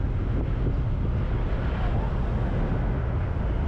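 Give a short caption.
Steady wind rumble on the action camera's microphone on a moving Honda PCX 150 scooter, mixed with its engine and the noise of passing road traffic.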